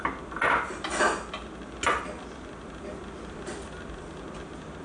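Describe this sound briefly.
Chef's knife scraping diced carrot off a wooden cutting board into a small glass bowl.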